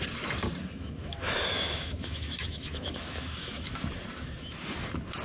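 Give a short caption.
Small clicks and light rustling of fishing line and terminal tackle being handled as a lure is changed.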